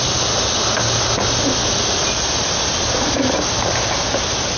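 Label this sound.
insects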